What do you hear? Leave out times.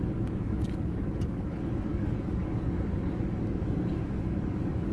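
Steady low rumble of a stationary car's running engine, heard from inside the cabin, with a few faint clicks from hands handling a food wrapper.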